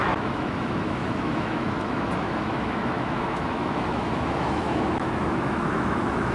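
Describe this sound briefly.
Airport noise from jet airliner engines as planes taxi and use the runway, a steady rushing sound.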